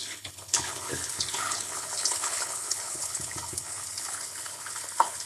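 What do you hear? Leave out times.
Suji (semolina) and potato rolls deep-frying in hot oil in a kadhai: a steady sizzle of bubbling oil.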